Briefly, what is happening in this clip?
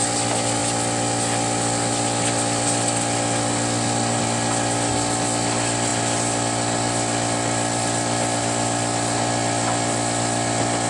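Air blow gun on a coiled air hose blasting compressed air to clear sanding dust off a plastic mower hood.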